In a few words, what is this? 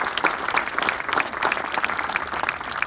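applause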